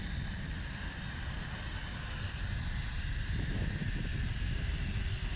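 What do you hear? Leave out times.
Zip-line trolley pulleys running along a steel cable.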